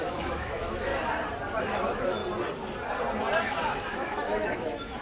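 Several people talking at once: a steady babble of overlapping voices.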